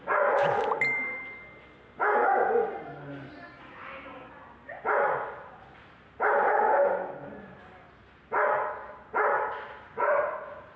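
A dog barking: seven loud barks at irregular intervals, each trailing off in an echo.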